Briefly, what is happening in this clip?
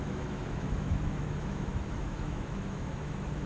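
Cruiser motorcycle engine idling steadily.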